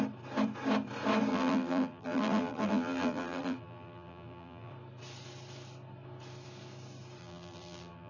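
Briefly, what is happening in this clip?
A pine table leg spinning on a wood lathe while being sanded by hand.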